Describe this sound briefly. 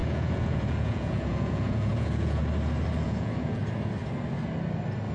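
Caterpillar C13 ACERT diesel engine of a NABI 416 transit bus heard from on board, running hard with a deep drone that changes pitch a few times.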